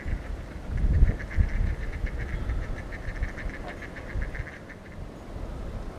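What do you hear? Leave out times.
Water birds calling in fast runs of repeated calls.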